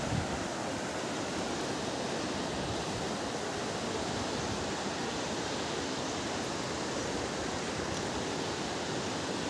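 Fast, rocky mountain river rushing over rapids and boulders: a steady, even rush of whitewater.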